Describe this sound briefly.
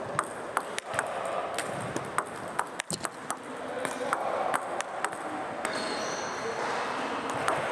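Table tennis balls clicking off the table and off rubber bats in quick, irregular succession during backhand flick play in a large hall.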